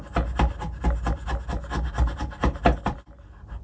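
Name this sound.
chisel on wood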